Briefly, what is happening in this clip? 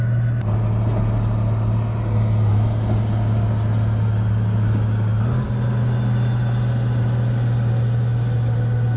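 Heavy earthmoving machinery's diesel engines running steadily with a constant low hum.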